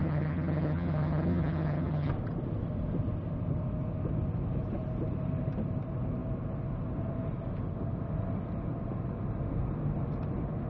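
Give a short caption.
Steady road and engine noise heard inside a GMC Yukon's cabin as it drives along a wet, partly flooded highway, with tyres running on wet pavement.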